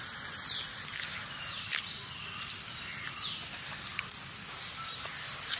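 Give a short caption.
Outdoor ambience: a steady high-pitched insect drone, with short bird chirps scattered throughout and a few sharp clicks.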